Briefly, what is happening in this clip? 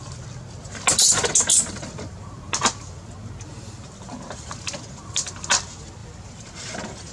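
Thin plastic water bottle crackling and knocking against bamboo slats as macaques grab at it.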